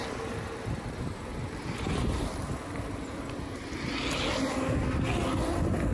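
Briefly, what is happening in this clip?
Wind buffeting a camera's microphone while riding, loud and rumbling.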